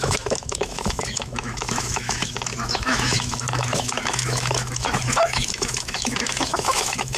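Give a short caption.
Chickens pecking grain from a feeder: a rapid, irregular patter of beak taps.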